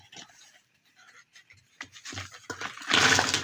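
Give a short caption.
Small paper-wrapped bubble gums and their cardboard boxes being handled: a steady crinkle and rustle of wrappers and box flaps.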